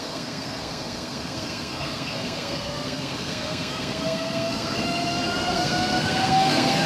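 Newag Impuls ED78 electric multiple unit pulling away: the whine of its traction drive rises steadily in pitch as it accelerates, several tones climbing together, and grows louder.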